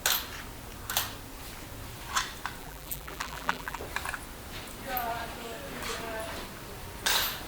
cologne, ubierring, cafe bude - cologne, south, ubierring, caffe bar
soundmap: cologne, / nrw
indoor atmo - cafe bude - mittags
project: social ambiences/ listen to the people - in & outdoor nearfield recording